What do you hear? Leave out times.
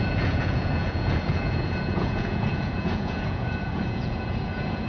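Diesel locomotive hauling a passenger train past at close range.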